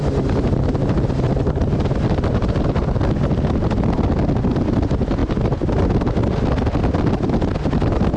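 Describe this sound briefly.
Bass boat's outboard motor running at speed.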